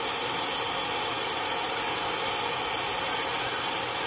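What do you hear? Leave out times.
Vacuum or carpet-extractor motor running steadily, a constant loud rushing hiss with a high whine over it, as upholstery is scrubbed and extracted.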